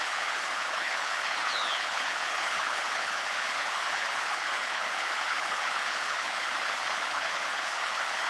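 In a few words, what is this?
duckling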